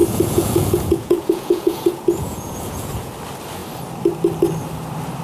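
Small handheld metal mesh sieve tapped lightly and rapidly, about five taps a second, to dust powdered sugar. The tapping stops about two seconds in, and a few more taps come near the end.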